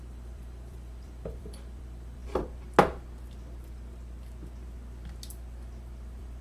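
Raw bone-in chicken pieces being packed by hand into a glass mason jar: a few handling knocks, with one sharp knock of the jar about two and a half seconds in, and a couple of fainter clicks later, over a low steady hum.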